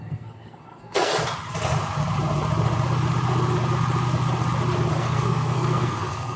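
Cub Cadet zero-turn mower engine started about half a second in with a sharp burst, then running steadily at idle before dying down near the end.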